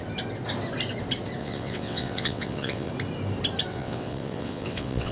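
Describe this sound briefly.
Java sparrows giving many short, high chirps and small clicks, scattered irregularly over a steady low background noise.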